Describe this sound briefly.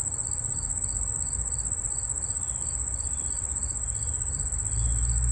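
Outdoor insect chorus.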